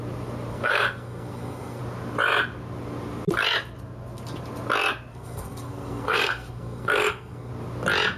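Toucan croaking: a series of about eight short, harsh calls spaced roughly a second apart.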